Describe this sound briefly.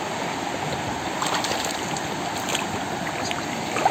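Steady rush of a shallow river running over stones, with a few short sharp clicks scattered through.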